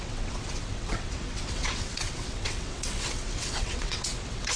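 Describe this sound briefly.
Origami paper being opened up and refolded by hand.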